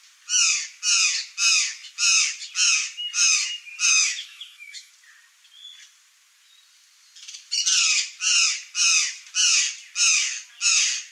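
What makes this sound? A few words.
jay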